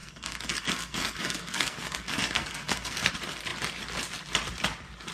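Thin clear plastic bag crinkling and rustling as it is handled and cut open with scissors, with the plastic guard combs inside shifting against each other. The crackling goes on the whole time and fades a little near the end.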